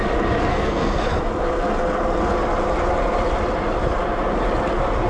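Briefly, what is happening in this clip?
Riding sound of a Sondors MadMods electric moped on the move: wind rushing over the microphone and tyre noise, under a steady electric-motor whine that drifts slightly in pitch. A few sharp clicks from bumps.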